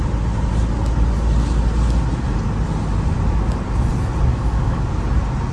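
Steady low rumble of road and engine noise from a moving car, heard from inside the cabin.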